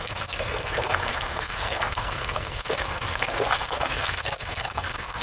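Shallow water splashing and trickling in many small irregular splashes and drips as hands grope through it for fish, over a steady high-pitched hiss.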